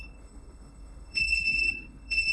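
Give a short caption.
Multimeter continuity beeper sounding a steady high beep each time the probes touch a point tied to the board's ground.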